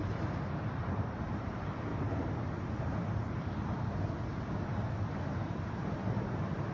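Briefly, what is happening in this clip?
Steady traffic noise from the elevated I-95 highway overhead, an unbroken wash of passing vehicles with no single one standing out.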